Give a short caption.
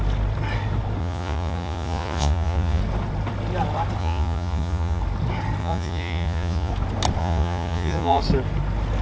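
Boat outboard engine running slow with a steady low hum, under wind and water noise.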